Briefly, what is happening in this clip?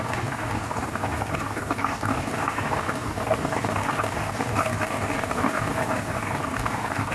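Pork knuckle broth with tomatoes boiling in a pan: a steady, dense bubbling with fine crackle.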